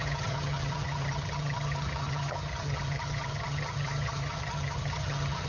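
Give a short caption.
Mercedes M110 six-cylinder engine idling with a steady, rhythmic low beat. It is running with a misfire on one cylinder, which shows no change in engine tone when its spark plug lead is pulled.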